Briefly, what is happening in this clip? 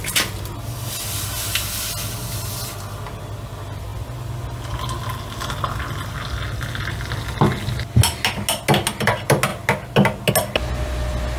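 Instant coffee powder tipped from a sachet into a ceramic mug with a soft hiss.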